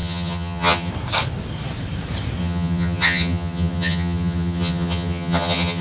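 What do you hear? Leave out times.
Pen scratching on paper in short, irregular strokes with occasional light taps.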